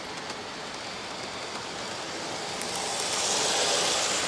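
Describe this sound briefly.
O gauge model trains rolling along the layout's track.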